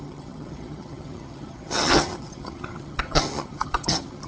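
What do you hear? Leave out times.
Samoyed's close-miked mouth sounds, wet licking and lip-smacking clicks.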